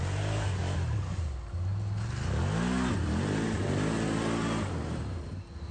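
Can-Am ATV engine revving hard, its pitch climbing and dropping several times as it spins its mud tires and slides in the snow.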